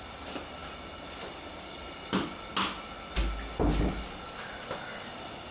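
A door being handled and opened: a few sharp clicks and knocks of the handle and latch, then a couple of heavy low thuds, over a steady low hum.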